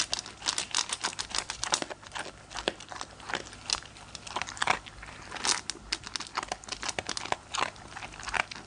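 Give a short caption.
A Labradoodle eating crunchy food from a stainless steel bowl: rapid, irregular crunching and chewing throughout.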